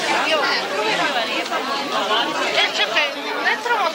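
Many people talking over one another: steady market chatter of vendors and shoppers.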